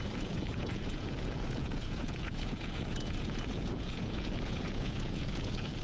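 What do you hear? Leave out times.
Mountain bike descending a rough dirt and gravel trail at speed: a constant rush of wind on the microphone over the rumble of the tyres and frequent rattles, clicks and knocks from the bike over the bumps.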